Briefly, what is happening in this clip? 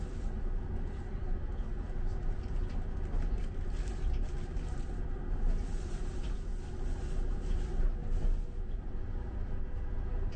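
Scania coach heard from inside the cabin while driving: a steady, loud, low diesel engine and road rumble with tyre hiss.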